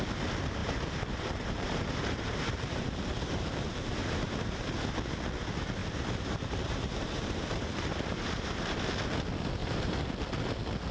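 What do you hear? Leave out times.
Steady wind rush on the camera microphone mixed with a Yamaha FJR1300AE motorcycle's inline-four engine and tyre noise, cruising at motorway speed.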